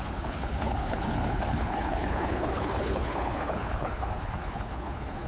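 Outdoor street ambience with wind rumbling on the microphone, and a car driving past, swelling near the middle and fading toward the end.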